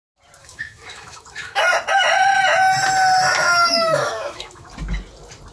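A rooster crowing once: one long call of about two and a half seconds that holds its pitch and then drops away at the end.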